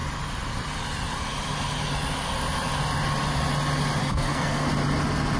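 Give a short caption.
Steady hum and whir of a standing ED4M electric train's underfloor equipment running.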